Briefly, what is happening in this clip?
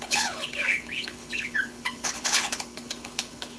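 Young budgerigar babbling: a rapid, run-on stream of chirps, warbles and clicks, with the speech-like chatter of a budgie learning to talk.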